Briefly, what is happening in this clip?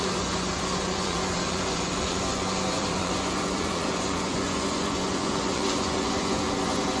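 Diesel engine of heavy farm machinery running steadily, with an even hum and rumble that hardly changes.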